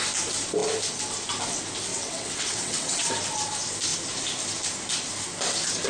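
Kitchen handling noises: a plastic storage jar being opened and spooned from, with a sharp knock about half a second in and scattered clicks and taps, over a faint steady hum.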